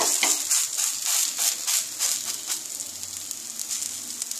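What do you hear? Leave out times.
Oil sizzling and crackling under a lentil-batter pancake frying in a nonstick pan, with a spatula pressing at its edges.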